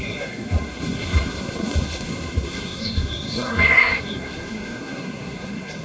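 Grey cat meowing once, clearly, about four seconds in. Before it, soft low thuds about twice a second as the cat bounds through grass close by, with faint bird chirps around the meow.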